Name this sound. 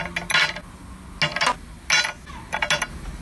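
ice cubes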